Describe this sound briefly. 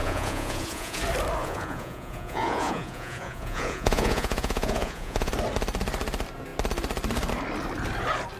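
Rapid automatic gunfire in a film soundtrack.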